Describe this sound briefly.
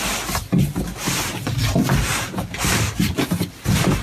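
Cardboard scraping and rustling against cardboard as a guitar box is pulled out of a tight-fitting shipping carton.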